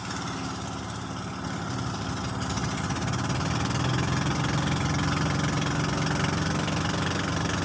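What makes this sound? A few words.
boat engine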